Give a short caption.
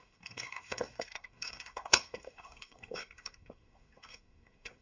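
Light plastic clicks and handling noises from a toy RC car being fitted back together.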